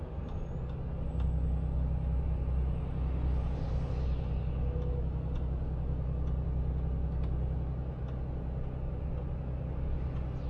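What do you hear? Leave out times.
Volvo FH Aero truck engine running under way, heard inside the cab as a steady low drone.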